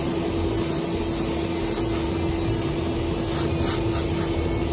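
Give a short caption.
Paasche Talon airbrush spraying paint, a steady hiss of air with a steady low hum underneath.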